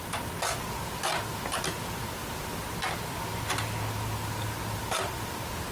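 Thin wooden stick working thick acrylic water gel over a polystyrene base: about ten short, sticky clicks and smacks at irregular intervals, faint.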